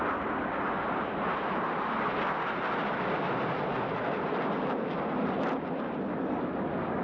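Steady, loud jet noise from a formation of nine BAE Hawk T1 jet trainers passing in close formation, their Rolls-Royce Turbomeca Adour turbofans running with no rise or fall.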